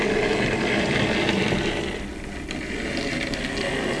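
Hornby L&Y Pug 00 gauge model steam locomotive running along the track, its small electric motor and wheels making a steady mechanical hum.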